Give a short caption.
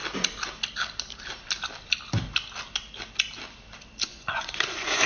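Crunching bites and chewing on a cooked bamboo shoot, many sharp crisp cracks.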